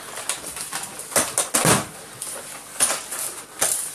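Scattered hard plastic clicks and knocks from a Shark Speed Lift-Away vacuum cleaner's parts being handled and tugged at, as a part that will not release is pulled on. The sharpest knock comes a little under two seconds in.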